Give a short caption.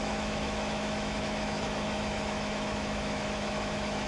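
Kawasaki Versys 650's parallel-twin engine pulling steadily at cruising speed.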